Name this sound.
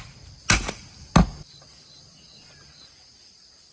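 saw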